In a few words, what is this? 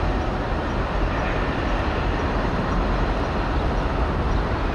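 ambient noise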